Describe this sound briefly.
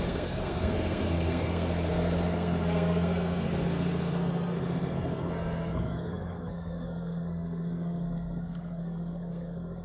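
John Deere 8335R tractor's 9.0-litre six-cylinder diesel running steadily under load while pulling a wide disc harrow through the soil. A deep, even engine note.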